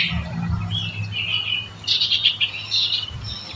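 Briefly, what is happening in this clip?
Small songbirds chirping and trilling.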